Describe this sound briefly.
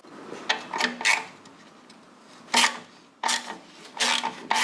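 Hand tools and metal parts at a motorcycle exhaust: irregular clinks, knocks, scraping and rubbing as the clamps, springs and silencer mounting are worked loose. The silencer is seized on its pipe.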